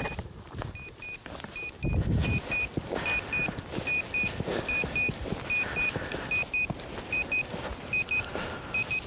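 Arva Evo avalanche transceiver in search mode beeping as it picks up a buried transmitter's signal: short, high beeps, mostly in quick pairs, repeating over and over. A brief low thump about one and a half seconds in.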